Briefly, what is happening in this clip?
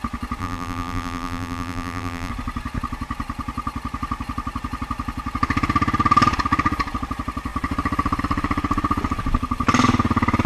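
ATV engine running steadily at low speed.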